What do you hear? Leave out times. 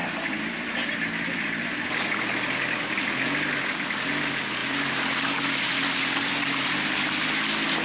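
A van's engine running as it drives through fast muddy floodwater flowing over a gravel road, its pitch shifting up and down, under a steady loud rush of water and splashing around the wheels.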